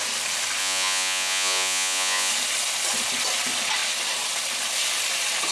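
Diced chicken sizzling in oil in a wok over intense gas heat, with a metal utensil scraping and clicking against the pan as it is stirred. A cluster of louder scrapes comes near the end.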